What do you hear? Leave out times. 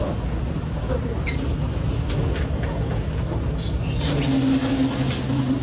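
Passenger train noise heard from inside the coach.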